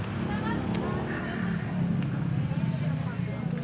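Road traffic: a steady low rumble from a motor vehicle engine running close by, with faint voices and a few light clicks over it.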